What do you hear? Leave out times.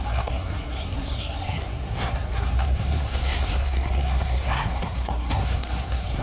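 Golden retriever puppy moving about: scattered soft clicks and scuffs over a steady low rumble.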